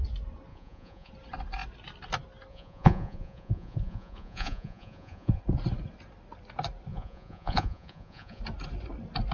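Plastic wiring-harness connectors and loose wires clicking and rattling as they are handled and pushed into the back of a car stereo head unit: irregular sharp clicks and knocks, the loudest about three seconds in.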